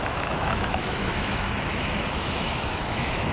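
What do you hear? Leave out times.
Twin engines of a Top Flite C-47 radio-control scale model in flight, running steadily. The engine note grows louder and sweeps and wavers in pitch as the plane makes a low pass and climbs away.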